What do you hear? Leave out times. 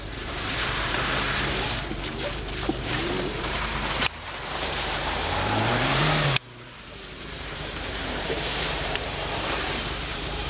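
Jeep Wrangler engine revving up and down as it drives through mud.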